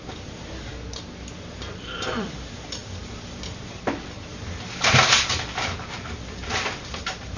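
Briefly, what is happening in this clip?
Sashimi knife tapping and scraping on a cutting board as flounder fillets are sliced, with scattered light clicks and a few louder clatters.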